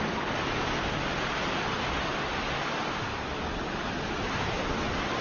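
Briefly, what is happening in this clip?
Gentle surf washing onto a sandy beach, with wind on the microphone making a steady, unbroken noise. A low hum comes and goes underneath.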